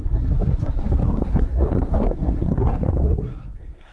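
Wind buffeting an action camera's microphone as a rope jumper swings through the air on the rope: a loud, gusty rush that dies down near the end. A brief shout is heard near the end.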